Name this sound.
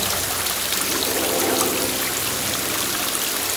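spring water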